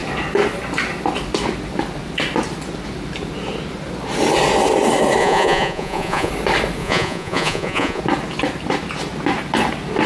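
Close-up eating sounds of cup noodles: chewing and small clicks, a long loud slurp about four and a half seconds in, and another slurp near the end as the paper cup is tipped up to the mouth.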